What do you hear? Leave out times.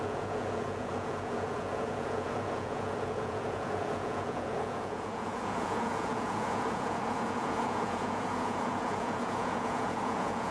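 A car ferry's engines and machinery running with a steady, many-toned hum under a rushing noise, heard from the open deck.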